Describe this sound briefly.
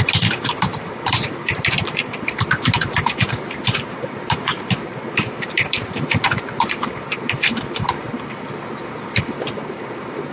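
Typing on a computer keyboard.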